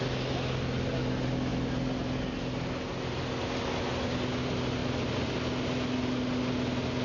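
Steady drone of a Cessna 185 Skywagon floatplane's six-cylinder piston engine and propeller in level flight, heard inside the cabin, holding a constant low pitch.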